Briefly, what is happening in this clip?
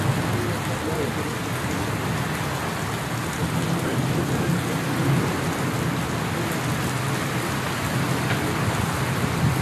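Steady rain falling and pattering on wet brick paving.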